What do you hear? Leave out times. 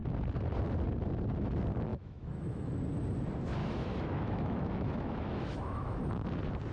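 Wind rushing over the camera microphone during skydiving freefall.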